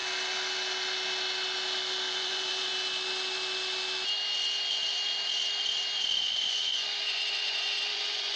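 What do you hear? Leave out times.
CNC router spindle running with a steady high whine while its small bit cuts into a wooden board, carving a relief.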